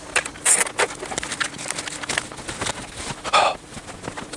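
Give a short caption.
Cables being handled and tucked away inside a PC case during cable management.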